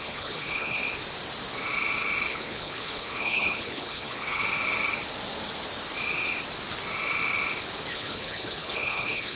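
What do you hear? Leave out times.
Evening outdoor chorus: a steady high-pitched insect drone.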